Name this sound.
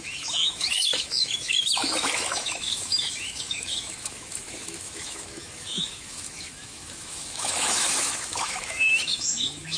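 water splashing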